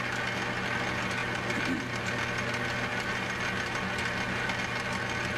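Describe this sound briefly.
Metal lathe running steadily in back gear, taking a light cut on a part held on a faceplate: a constant low hum with a higher whine over it.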